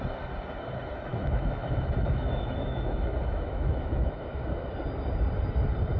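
Tank cars at the rear of a CSX freight train rolling along the rails, a steady rumble of steel wheels on track.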